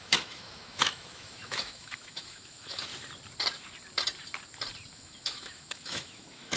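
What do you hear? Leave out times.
A garden hoe chopping into weedy soil in repeated sharp strikes.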